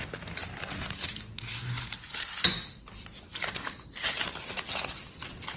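Paper banknote being folded and crinkled in the hands: a run of soft crackles, with one sharp click about two and a half seconds in.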